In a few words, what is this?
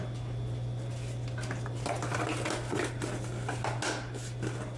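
spice jar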